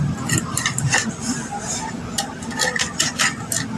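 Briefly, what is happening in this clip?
Irregular small clicks and taps of hand tools and wire being worked at an electrical switchboard while a phase wire is connected from the fuse to the socket.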